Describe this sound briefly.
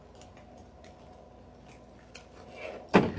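Light rustles and small clicks as the ruffled coffee-filter angel wings on their foam board are held and shifted on a table.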